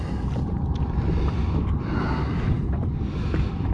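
Steady wind and sea noise aboard a small fishing boat on open water, with a low rumble and a few faint ticks.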